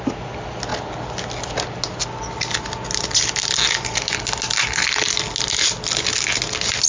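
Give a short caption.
Foil Pokémon booster pack wrapper being torn open and crinkled in the hands.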